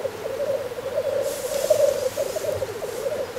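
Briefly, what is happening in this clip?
Male black grouse rookooing at a lek: a continuous low bubbling, cooing chorus.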